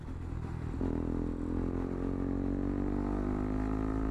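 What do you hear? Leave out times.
Bajaj Pulsar NS200's single-cylinder engine under hard acceleration, heard from on the bike, its pitch climbing slowly and dipping briefly several times as it shifts up through the gears.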